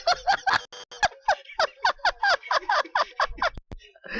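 A man laughing hard: a long run of quick 'ha' bursts, about five a second, breaking off near the end into a breathy gasp.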